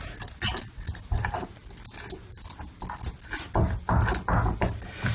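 A fork mashing soft baked pumpkin on a plate: faint, irregular squishing and scraping with small clicks of the tines on the plate, a few louder strokes about three and a half seconds in.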